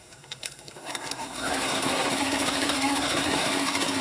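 Electric domestic sewing machine starting about a second in, speeding up, then stitching a fabric seam steadily at full speed.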